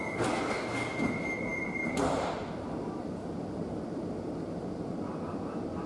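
Metro train door-closing warning tone sounding steadily, with a clatter about half a second in, then the sliding doors shutting with a thump a little under two and a half seconds in, which cuts the tone off. After that, the steady noise of the car.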